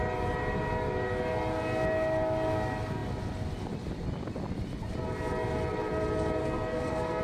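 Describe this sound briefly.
Diesel freight locomotive's air horn sounding two long, loud blasts, a chord of several steady tones, over the low rumble of the approaching train.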